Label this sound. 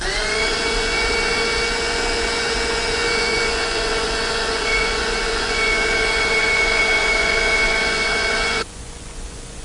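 drill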